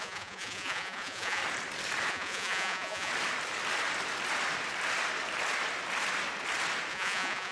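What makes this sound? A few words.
crowd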